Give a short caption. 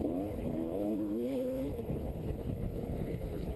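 Motocross dirt bike engine heard from on board, revving hard: its pitch climbs and drops again and again as the rider accelerates, shifts and rolls off the throttle.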